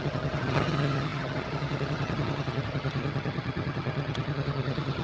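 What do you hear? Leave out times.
Honda CB500X's parallel-twin engine running under way, its note stepping up and down as the rider changes throttle and gears.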